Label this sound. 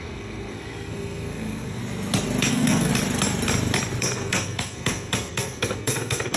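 arc welder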